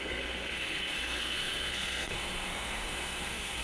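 Homemade Newman motor running on battery power, its rotor spinning on skateboard bearings with the commutator switching current to the coil: a steady mechanical whir, with a single click about two seconds in.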